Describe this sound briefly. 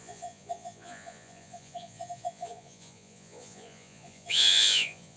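Flock of sheep browsing leaves, with a bell clinking in quick runs among them.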